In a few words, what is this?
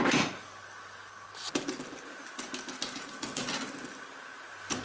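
paper tissue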